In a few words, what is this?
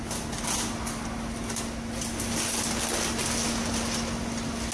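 pot lid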